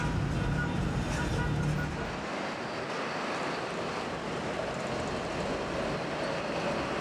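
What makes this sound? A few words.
truck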